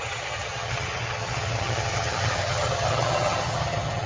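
Snowmobile engine running as it drives past towing a sled, growing louder to a peak about three seconds in and then fading away.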